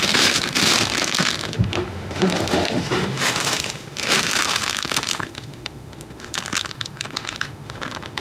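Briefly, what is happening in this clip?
Plastic wrapping on a package of crispbread crinkling as it is handled and pulled at, in loud bursts.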